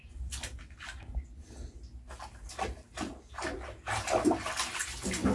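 Bathwater splashing and sloshing in a bubble-filled tub as a baby moves about in it: a run of short splashes, sparse at first and coming thicker and louder over the last couple of seconds.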